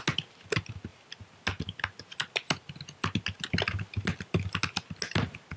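Typing on a computer keyboard: irregular key clicks, some in quick runs, with short pauses between.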